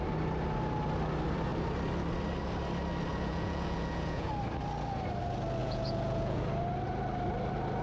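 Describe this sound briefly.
Go-kart engine heard from the driver's seat at racing pace.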